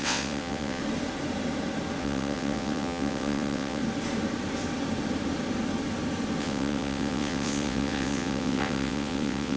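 A steady low mechanical drone, unchanging throughout, with a few faint clicks.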